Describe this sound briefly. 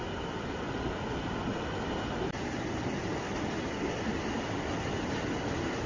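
Ruskeala waterfalls on the Tokhmajoki River: water rushing and splashing over rock rapids in a steady, dense noise. The tone of the noise shifts slightly at a few cuts between shots.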